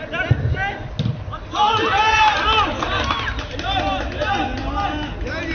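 Players' voices calling out during the game, with a sharp thud about half a second in, a football being kicked.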